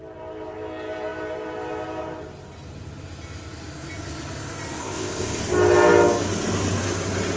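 Diesel freight locomotives sounding their horn while passing: a long blast about half a second in, a short louder blast past the middle, and another blast starting near the end. Under the horn, the rumble of the locomotive engines and rolling cars grows louder as the train goes by.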